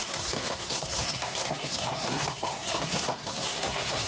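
Two-way horse-drawn riding plow pulled by a three-horse draft team through corn stubble: a continuous, irregular clatter and clinking of the plow's steel frame, wheels and harness chains as the bottom turns the sod.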